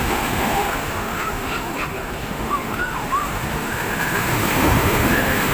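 Sea waves washing onto a shore: a steady rushing surf noise that swells slightly near the end.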